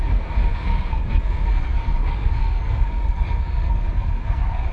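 Wind rushing over the microphone of a paraglider's harness-mounted camera in flight: a loud, steady rumble, with a faint steady high tone throughout.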